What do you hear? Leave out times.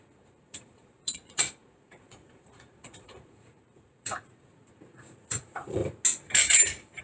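Irregular metal clinks, knocks and scrapes as a horseshoe bracket is slid and worked onto the threaded stud post under a bathroom faucet's spout.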